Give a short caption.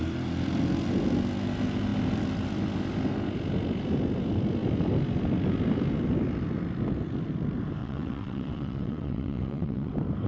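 Can-Am Outlander ATV engine revving up as it pulls away.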